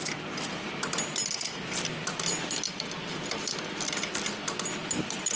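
Torque wrench tightening the nuts of a freewheeling towing hub to 100 newton metres: irregular sharp metallic clicks and clinks in small clusters.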